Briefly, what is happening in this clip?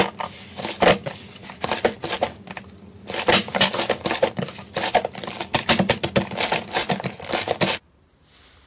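Large puffy green slime squeezed and stretched by hand, giving dense, irregular crackling and popping clicks in rapid clusters.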